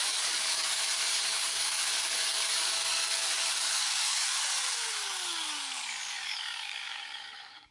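Electric angle grinder switched on, running at a steady whine at full speed for about four and a half seconds, then cut off and winding down with a falling pitch until it stops near the end.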